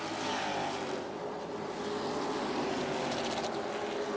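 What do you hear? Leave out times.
Pro Truck race trucks' engines at racing speed around a short oval, the pack's engine note swelling and falling in pitch several times as trucks pass the stands and fade down the straight.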